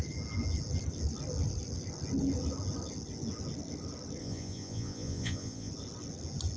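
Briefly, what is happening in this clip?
Dry clay lumps soaking in water in a steel bowl, with a few sharp clicks as the water works into them. A steady high chirring runs underneath, with a low rumble.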